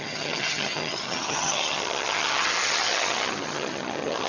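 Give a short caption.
Twin-engine jet noise from F/A-18F Super Hornets running at high power as they launch from a carrier deck.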